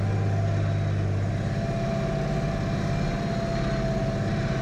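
Farm tractor's diesel engine running steadily at full throttle under load, pulling a plough, heard from inside the cab, with a thin steady whine over the engine drone.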